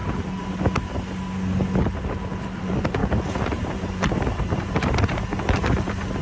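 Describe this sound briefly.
Riding in a moving motor vehicle: a steady low engine drone with frequent rattles and knocks, and wind buffeting the microphone.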